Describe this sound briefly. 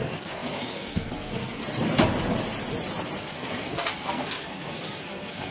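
C92K-125 fully hydraulic closed die forging hammer working a hot cross-shaft forging.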